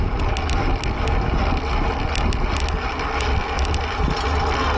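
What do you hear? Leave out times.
Wind buffeting an action camera on a fixed-gear race bike at speed: a steady low rumble mixed with tyre and road noise, broken by frequent sharp clicks and rattles.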